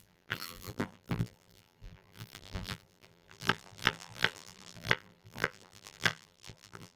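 Kitchen knife cutting through an onion and knocking on a wooden cutting board, a string of sharp cuts that settles into about two a second from about three seconds in.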